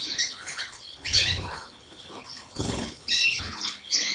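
A flock of domestic canaries in an aviary giving short, high chirps and twitters throughout, with two soft rustling sounds about one and a half and two and a half seconds in.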